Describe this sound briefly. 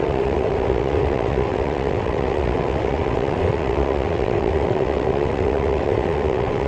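MTR SP1900 electric train heard from inside the car, running at steady speed through a tunnel: a continuous rumble of wheels and running gear with a steady hum on top, not rising or falling.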